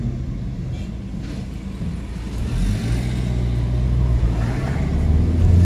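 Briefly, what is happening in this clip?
A car's engine and tyre noise heard from inside the cabin while driving along a city street.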